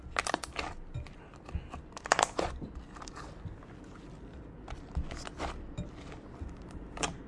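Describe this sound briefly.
Cloud slime made with instant snow being stretched and pressed by hand in a glass bowl, close to the microphone, giving sharp crackles and wet pops.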